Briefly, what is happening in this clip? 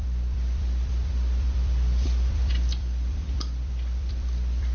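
Steady low hum with an even hiss underneath.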